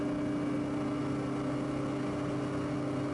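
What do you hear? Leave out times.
Electric motors and blower fan of a biomass sawdust burner running steadily: a constant machine hum with one strong mid-pitched tone and several fainter higher tones over it.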